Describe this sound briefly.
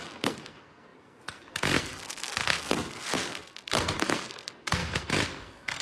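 Aerial fireworks display: rapid salvos of shell bursts and crackling, the bangs packed close together.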